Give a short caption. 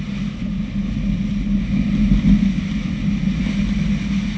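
Subaru car driving along a rough dirt trail.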